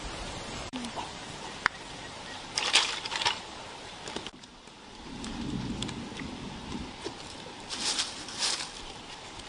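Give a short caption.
Stream water running steadily, with scattered clicks and knocks from snail shells and sticks being handled.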